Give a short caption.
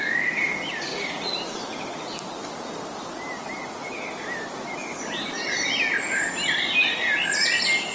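Several songbirds singing, with many short phrases following and overlapping one another, over a steady low background noise.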